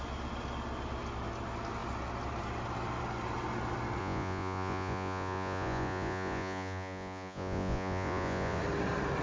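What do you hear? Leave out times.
Vehicle engine sounds running in long steady stretches, broken by horn honks.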